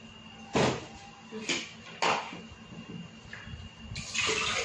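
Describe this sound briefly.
Chopped ginger root tipped from a bowl into a plastic blender jar: a few sharp knocks as the bowl and jar are handled.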